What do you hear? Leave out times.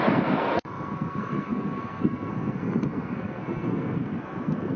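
Jet airliner on landing approach: a steady engine whine over a low rumble.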